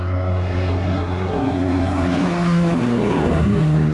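Propeller airplane flying past, its engine note dropping in pitch as it goes by, loudest a little after the middle.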